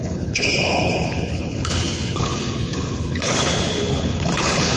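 Badminton rackets striking shuttlecocks, four sharp hits a second or so apart, the first the loudest, echoing in a large hall. There are short squeaks of shoes on the court mat between them.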